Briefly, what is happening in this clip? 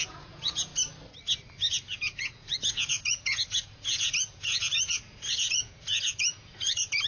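Sooty-headed bulbul (kutilang) fledglings giving begging calls.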